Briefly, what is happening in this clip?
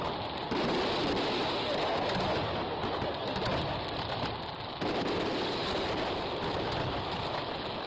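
A fireworks display exploding overhead, loud and dense throughout with several sudden surges in level, mixed with voices from the watching crowd.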